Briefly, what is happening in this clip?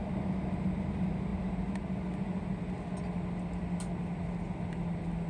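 Steady airliner cabin noise during taxi: jet engines and air-conditioning humming.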